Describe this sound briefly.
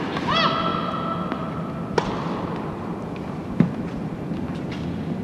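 Tennis ball struck by rackets in a short point.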